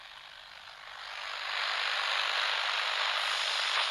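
A steady rushing hiss of noise that starts suddenly out of silence and swells over the first two seconds, then holds steady. It has no tune or voice in it.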